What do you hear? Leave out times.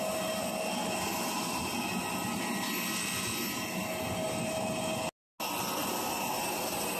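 Jet aircraft noise at close range.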